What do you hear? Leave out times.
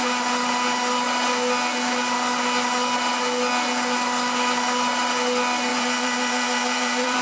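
CNC router spindle running steadily while its small end mill engraves lettering into a fibreboard lid: a steady machine whine over cutting noise.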